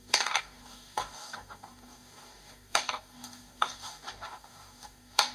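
Wooden stick knocking against a plastic cutting board while dough is shaped: about five sharp clacks, irregularly spaced, with a few softer taps between.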